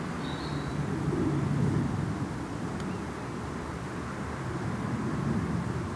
Salèrnes, France - Quarry bird, Carrière Trichard
Ambience recorded in a seldom used quarry. Wind rustling some leaves and a persistent bird loop.
Recorded on a Zoom H4n internal mics.